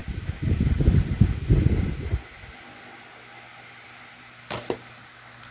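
Low rumbling handling noise as a plastic DVD case is tilted and moved close to the microphone, lasting about two and a half seconds. Then near quiet, broken by two light clicks close together about four and a half seconds in as the case is handled.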